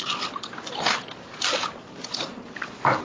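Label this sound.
fabric handling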